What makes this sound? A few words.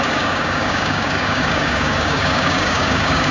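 diesel engine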